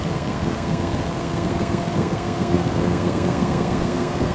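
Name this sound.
race car engine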